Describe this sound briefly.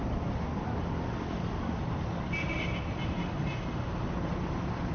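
Street traffic: motorcycles and cars passing below with a steady engine and tyre rumble.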